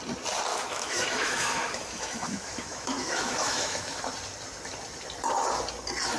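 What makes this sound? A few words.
spatula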